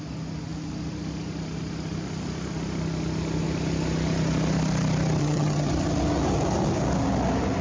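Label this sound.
engine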